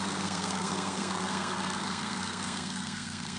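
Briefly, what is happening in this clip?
Helicopter hovering overhead with its suspended aerial tree-trimming saw running: a loud, steady engine drone with a strong low hum.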